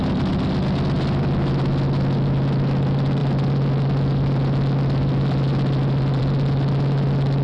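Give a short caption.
Carbureted V8 engine on an engine stand running steadily at a raised, constant speed through open headers while its new camshaft is broken in.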